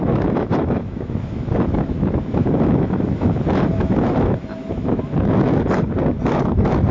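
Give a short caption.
Wind buffeting the camera microphone, loud and gusting, with a constant low rumble.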